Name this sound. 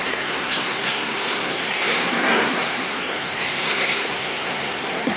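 rustling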